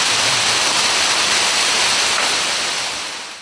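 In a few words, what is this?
noise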